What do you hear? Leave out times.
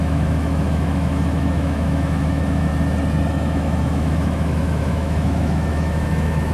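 Massey Ferguson 6465 tractor's diesel engine pulling a plough through a field.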